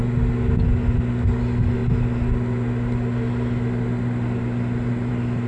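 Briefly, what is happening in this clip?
Steady low background hum.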